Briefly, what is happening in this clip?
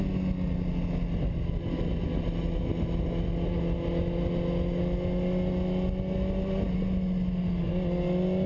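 Sport motorcycle engine running at steady revs while riding, heard from a camera on the bike with wind rushing over the microphone.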